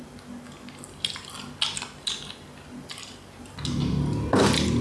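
Chewing and biting into crispy fried chicken, with short crunchy crackles. Near the end a louder low rustle sets in, and a sharp loud thump comes about four and a half seconds in.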